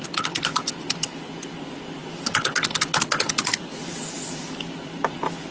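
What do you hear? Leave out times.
Typing on a computer keyboard.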